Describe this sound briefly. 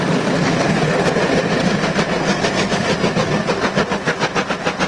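Steam-hauled passenger train running past on the track, hauled by a BR Standard 2-6-4T tank engine: a dense rumble of the coaches going by.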